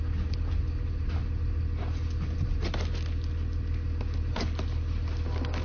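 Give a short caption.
Steady low rumble, with a few short clicks and scrapes as hands handle a large taped cardboard box.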